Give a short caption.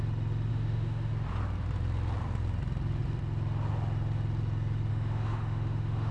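Motorcycle engine running steadily at cruising speed, heard from the rider's seat with wind and road noise.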